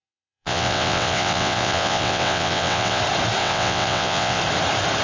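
Small mountain stream splashing and trickling over rocks, a steady rush of water that cuts in abruptly about half a second in after silence.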